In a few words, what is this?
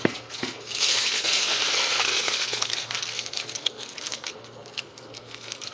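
aluminium foil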